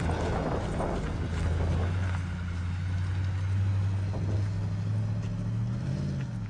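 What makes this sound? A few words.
truck engine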